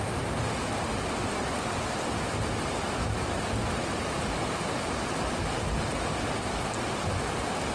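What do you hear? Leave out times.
Heavy rain pouring steadily.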